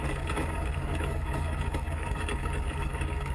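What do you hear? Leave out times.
Off-road kart engine droning steadily as the kart drives along a wet gravel road. The drone is loud and deep, with no let-up.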